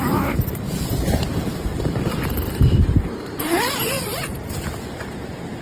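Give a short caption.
Tent fabric rustling and being handled, with a couple of dull bumps.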